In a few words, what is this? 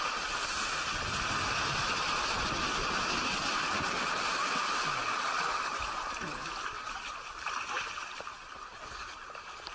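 water slide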